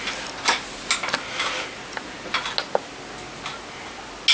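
A spoon clicking and tapping faintly against a glass jar and a bowl as a spoonful of honey is scooped out, with a few scattered small clicks and a slightly louder cluster near the end.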